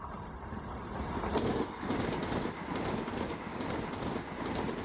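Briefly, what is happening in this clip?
Vande Bharat Express electric train set passing close at speed, its wheels clattering rapidly over the rail joints.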